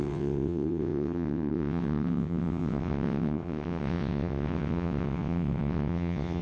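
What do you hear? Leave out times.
A Honda motocross bike's four-stroke engine heard on board at race pace, its pitch rising and falling as the throttle is worked.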